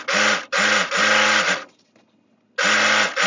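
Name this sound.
serger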